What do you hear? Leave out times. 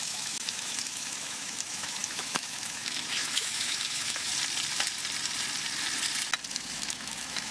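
Butter melting with a light sizzle in a nonstick camping pan.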